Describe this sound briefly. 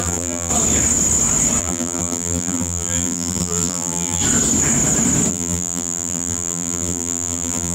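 Crickets trilling: one continuous, steady high-pitched trill.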